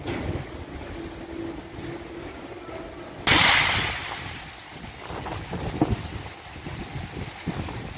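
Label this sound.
wind noise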